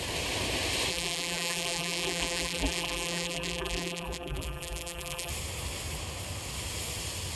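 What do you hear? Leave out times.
Shogun USA Fountain ground firework burning with a steady hiss of spraying sparks.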